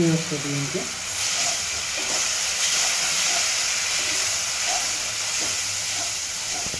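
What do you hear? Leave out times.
Masala gravy of spices and water sizzling in a non-stick frying pan.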